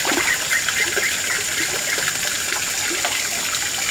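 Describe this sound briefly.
Forest ambience of insects droning steadily on a high note.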